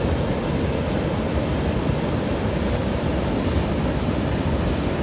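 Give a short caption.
Water rushing steadily over a low river weir: a constant, even rush of white water.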